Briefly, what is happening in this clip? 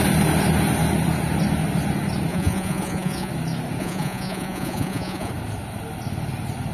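Street traffic.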